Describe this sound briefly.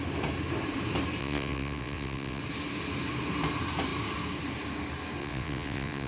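Locomotive-hauled passenger train moving slowly along the platform: a steady low rumble that swells and eases.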